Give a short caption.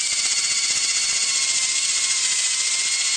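A small electric power tool whining as it spins a brass rifle cartridge case against an abrasive pad, with a steady gritty sanding hiss. The motor's pitch wavers and dips as pressure comes on and off. The hiss drops back and picks up again several times.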